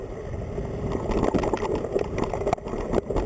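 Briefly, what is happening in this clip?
Mountain bike rolling over a dirt trail, heard through a handlebar-mounted camera that picks up the frame: a steady rattle and rumble of frame and tyres.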